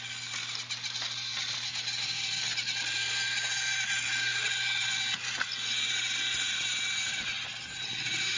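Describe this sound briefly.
Battery-powered toy train running on plastic track.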